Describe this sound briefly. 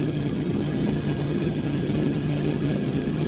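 Steady cabin noise of an Airbus A320-family airliner climbing after takeoff: a low, even rumble of engines and airflow, with a faint high whine from the engines above it.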